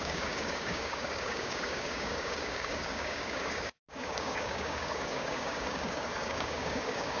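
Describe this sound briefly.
Caney Fork River in flood, its muddy, rain-swollen water rushing past in a strong current: a steady wash of moving water. It is broken by four brief dead-silent gaps.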